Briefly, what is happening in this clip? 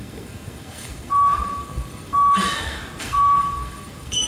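Workout interval timer counting down.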